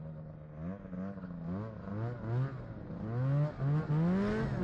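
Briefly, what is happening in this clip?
Indy Trail snowmobile's Rotax 503 two-stroke twin running underway. Its pitch rises and falls with several throttle blips, holds steady for a stretch.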